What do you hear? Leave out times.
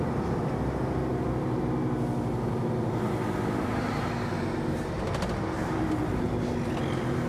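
Car transporter truck's diesel engine running steadily with the exhaust brake slowing it, heard from the cab, with scattered knocks and rattles as the rig goes over a bumpy level crossing.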